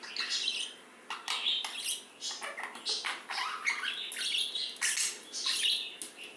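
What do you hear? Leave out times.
Budgerigars chattering and warbling: a steady, irregular stream of chirps, trills and short squawks.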